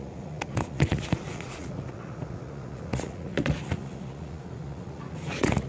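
A steady low hum with a scatter of short clicks and knocks; the loudest knocks come near the end, as the phone filming is moved.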